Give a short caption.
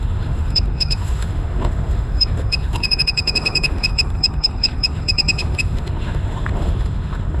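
Handheld metal-detecting pinpointer beeping in runs of rapid short high-pitched pulses.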